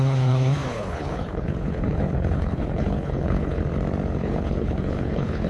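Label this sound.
chainsaw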